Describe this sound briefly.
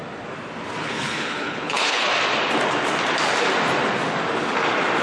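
Ice hockey play in a rink: skate blades scraping across the ice, with sticks and puck clacking.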